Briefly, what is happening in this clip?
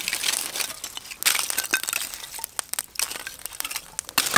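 Burning charcoal fire crackling and popping: a dense, irregular run of sharp cracks and clinky snaps.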